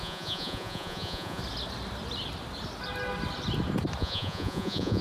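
Small birds chirping over and over in short calls, with a few soft thumps in the second half, the loudest about three and a half seconds in.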